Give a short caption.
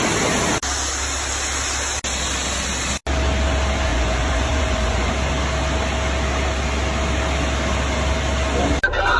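A string of short cuts of vehicle and machinery noise, the sound changing abruptly several times.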